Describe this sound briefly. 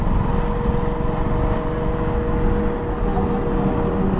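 Motorcycle riding along a highway: wind rushing over the microphone over the engine's running rumble.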